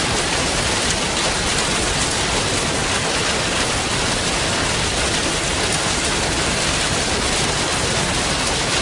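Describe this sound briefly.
Rain falling steadily: an even hiss dotted with many small drop hits, holding the same strength throughout.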